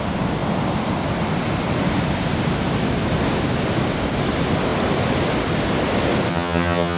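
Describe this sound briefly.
Ocean surf.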